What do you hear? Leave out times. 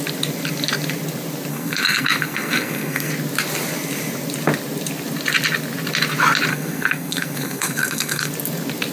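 A Papillon crunching dry kibble from a Nina Ottosson Dog Tornado plastic puzzle feeder. Irregular crunches and small clicks as it noses at the plastic compartments.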